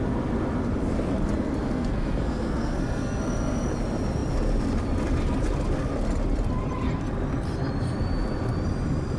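Steady driving noise of a vehicle moving at highway speed: a dense rumble of engine and tyres. A faint high whine slides in pitch twice.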